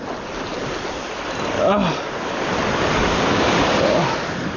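Sea surf surging and washing over rocks, with wind buffeting the microphone; the wash swells louder a little past the middle. A short falling voice sound cuts through about two seconds in.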